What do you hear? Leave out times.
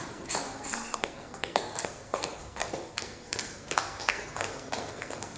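A small group of people clapping unevenly, many sharp claps overlapping with no steady beat.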